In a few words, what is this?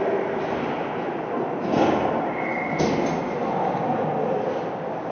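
game play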